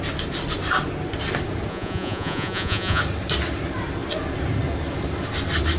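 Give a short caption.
Kitchen knife cutting the crusts off slices of white bread on a wooden chopping board: faint rubbing and scraping of the blade through the crust and against the board, with a few short louder scrapes.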